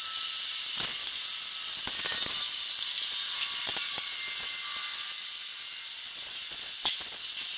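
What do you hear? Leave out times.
A steady high hiss with scattered sharp metallic clicks and knocks from a hydraulic floor jack being worked under a steel shipping container.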